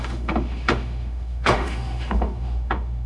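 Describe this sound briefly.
Scattered light clicks and knocks of a refrigerator's plastic drain tubes being handled and pushed onto their fittings at the drip pan.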